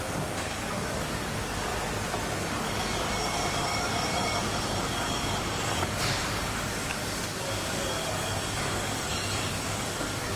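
Steady rushing air noise of an automotive paint booth with its painting robots at work. Faint high whining tones come and go through it, and there is a short whoosh about six seconds in.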